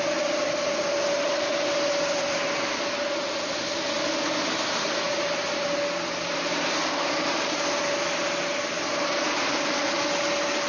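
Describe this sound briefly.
Single-disc rotary floor scrubbing machine running on a foam-soaked rug: a steady electric-motor hum over the hiss of the disc scrubbing the wet pile.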